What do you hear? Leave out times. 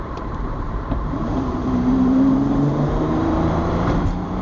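Toyota MR2's swapped-in 2GR-FE 3.5-litre V6, heard from inside the cabin while driving. The engine revs up under acceleration, drops, revs up again and holds.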